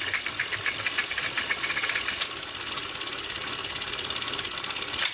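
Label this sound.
machine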